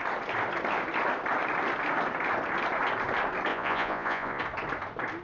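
Audience applauding: a dense round of clapping that starts suddenly and dies away near the end.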